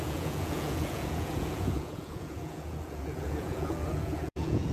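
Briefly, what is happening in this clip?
A boat's engine runs with a steady low hum under a continuous rush of water and wind.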